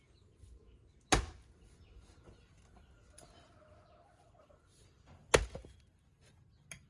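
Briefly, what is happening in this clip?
Chickens clucking.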